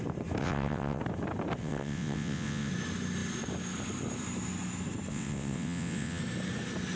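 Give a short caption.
CrossCountry Voyager diesel multiple unit pulling out: its underfloor diesel engines run with a steady low drone while a high whine climbs slowly in pitch as the train gathers speed.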